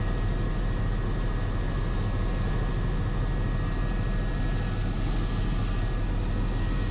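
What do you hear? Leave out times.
Helicopter engine and rotor running steadily in cruise, heard from inside the cabin as a loud, even drone with a deep hum and a few steady whining tones.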